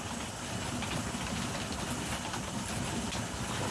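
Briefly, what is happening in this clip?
Homemade plastic-barrel trommel sieve turning on its rollers, a steady low rumble, with leaf mould tumbling inside and scattered faint clicks of falling lumps.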